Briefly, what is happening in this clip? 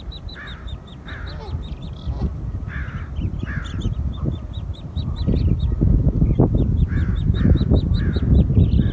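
Common goldeneye ducklings peeping in quick, high runs.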